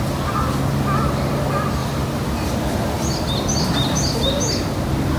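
Steady low background hum, with a small bird's quick run of short, high chirps about two and a half to four and a half seconds in.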